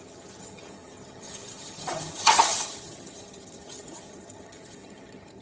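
A brief rustling clatter as a plastic tray holding a plastic bag of frozen food is handled, loudest about two seconds in, over a steady low hum.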